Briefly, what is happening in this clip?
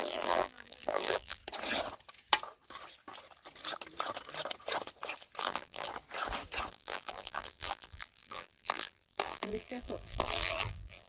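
Metal spoon stirring and scraping through chopped leafy greens cooked with egg in an aluminium pot, in irregular short scrapes and clinks.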